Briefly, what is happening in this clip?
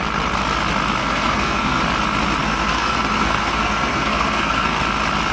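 Paramotor engine and propeller running steadily in flight: a continuous engine drone with a steady high tone riding over it.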